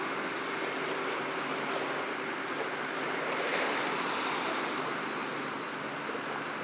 Bostanci emre yücelen sound recording binaural seagul seabirds crows waves relaxation